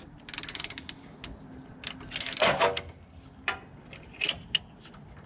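Ratchet wrench clicking in quick runs as a rear brake caliper bolt is backed out, with one louder short noise about two and a half seconds in. The bolt was only lightly tightened, so it turns out easily.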